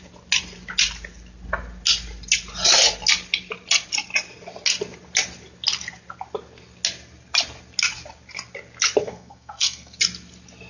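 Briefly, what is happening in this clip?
Close-miked mukbang eating sounds: a person chewing a mouthful of chicken biryani, with many short, wet mouth clicks and lip smacks at irregular intervals.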